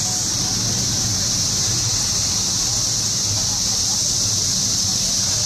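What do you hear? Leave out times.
Fire apparatus engines idling: a steady low diesel hum under a constant high-pitched hiss.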